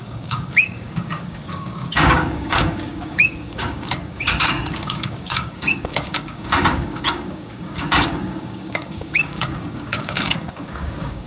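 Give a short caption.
Female Gloster canary giving occasional short, single chirps, spread out and irregular, amid scattered light taps and rustles.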